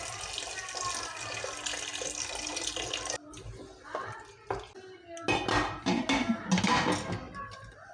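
Water poured from a kettle into a pressure cooker of browned chicken, stopping suddenly about three seconds in; then a spoon stirring in the pot and a burst of loud metal clattering as the pressure cooker lid is put on and locked.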